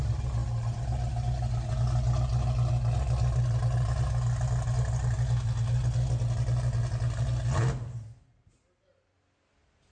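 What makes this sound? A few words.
car engine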